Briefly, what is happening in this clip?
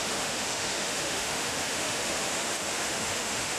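Sgwd Isaf Clun Gwyn waterfall: water pouring over several rock ledges and rushing through the pool below, a steady, unbroken rush of white water.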